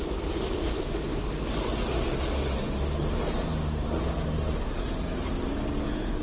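Four-wheel-drive vehicle driving on beach sand in four-wheel drive, with a loud, steady engine and tyre rumble.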